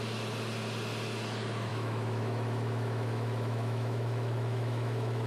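Military cargo truck's engine running steadily as the truck drives off-road, a loud low drone that grows a little louder about two seconds in.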